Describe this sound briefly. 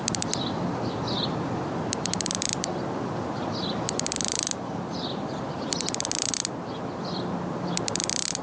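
Cicada calling: a few scattered clicks.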